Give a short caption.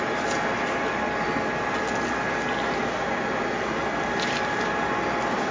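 Steady hum of a kitchen ventilation fan, with faint clicks and taps from hands handling a whole seabass on a ceramic plate.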